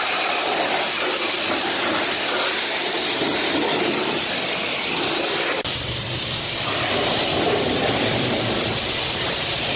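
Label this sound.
pressure washer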